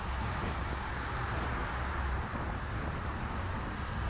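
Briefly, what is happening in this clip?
Steady road noise of a car cruising on a freeway: tyres on the pavement and rushing air over a low rumble, with no breaks.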